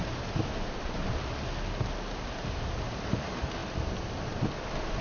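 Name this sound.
rain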